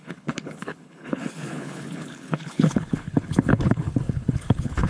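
Irregular knocks, clicks and rustles of handling on a fishing boat, with a heavy low rumble on the microphone starting about three seconds in.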